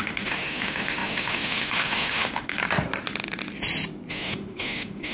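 Aerosol spray paint can spraying: one continuous hiss of about two and a half seconds, then, after a pause, about five short spritzes in quick succession.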